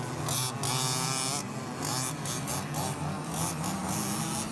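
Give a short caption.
Several 1/5-scale petrol RC off-road cars racing together, their small two-stroke engines buzzing and revving up and down as they accelerate and slow for the corners, the overlapping engine notes rising and falling throughout.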